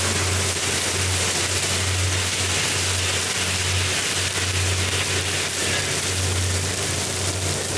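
Freshly roasted coffee beans pouring out of a Probat drum roaster into its cooling tray and being swept round by the stirring arms: a steady dense hiss of many small beans striking metal and each other, over the low steady hum of the roaster's motor. The beans are being dropped at the end of the roast, just after second crack.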